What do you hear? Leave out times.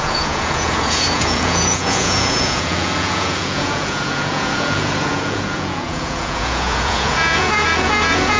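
Busy city street traffic: buses and cars running and passing.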